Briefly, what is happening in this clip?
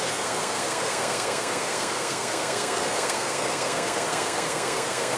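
Heavy storm rain pouring down, a loud steady hiss of downpour.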